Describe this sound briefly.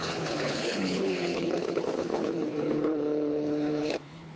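Mitsubishi Lancer Evolution rally car's turbocharged four-cylinder engine revving hard, its pitch climbing and dropping through gear changes. It comes in several short passes with abrupt cuts between them.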